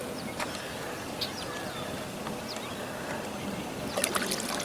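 Light splashing of shallow lake water as a common carp is held in the water and released, starting about four seconds in, over quiet outdoor ambience with a few faint bird chirps.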